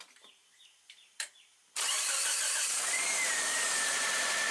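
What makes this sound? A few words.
car engine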